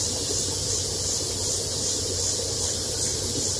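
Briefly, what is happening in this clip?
Evening insect chorus.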